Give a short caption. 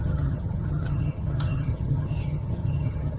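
A steady high insect drone, with a few soft rustles and footsteps on grass.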